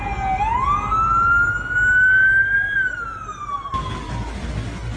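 Emergency vehicle siren wailing over the low rumble of city street traffic. Its pitch dips, climbs slowly, then falls away, and it stops after about four seconds.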